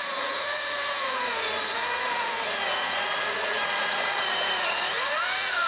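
Makita 36V (18V x2) brushless battery chainsaw cutting through a fallen log about a foot across, its chain hissing through the wood. The motor's whine drops in pitch as the saw slows under load, picks up about four and a half seconds in, then drops again near the end.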